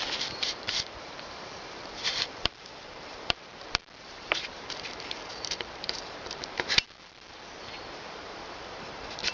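Handling noise close to a handheld phone's microphone: scattered sharp clicks and brief rustles over a faint hiss.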